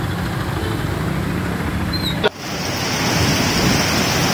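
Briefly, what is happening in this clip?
Heavy rain and storm wind making a steady rushing noise on the microphone.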